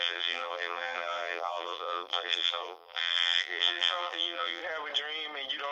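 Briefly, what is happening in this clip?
Speech only: a man talking steadily.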